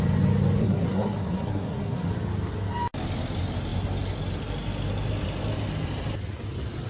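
Steady rumble of running motor-vehicle engines and traffic, with a brief dropout about three seconds in.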